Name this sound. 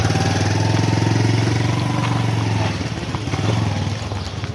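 motorcycle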